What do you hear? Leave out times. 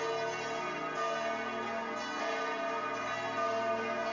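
Church bells ringing.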